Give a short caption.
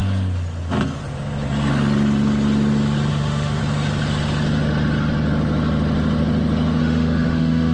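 Straight-piped Kenworth semi-truck's diesel engine pulling a loaded lowboy trailer, running steadily under load.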